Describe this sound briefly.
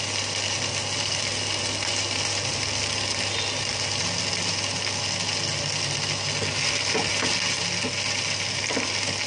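Chopped scallions sizzling in hot fat in a frying pan, a steady hiss.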